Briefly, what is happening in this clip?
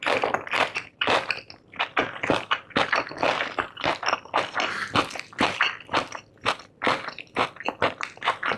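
Close-miked chewing of tahu gimbal, Semarang fried tofu with shrimp fritters and cabbage in peanut sauce, giving many short, crisp crunches.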